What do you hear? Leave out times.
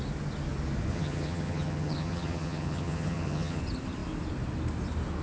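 City street ambience.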